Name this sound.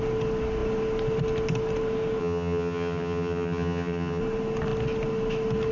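keyboard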